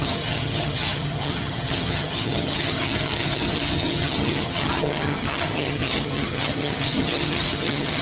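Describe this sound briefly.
A cloth rubbing back and forth across a whiteboard in repeated quick strokes, wiping off marker writing.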